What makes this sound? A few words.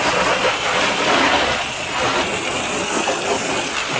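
water spray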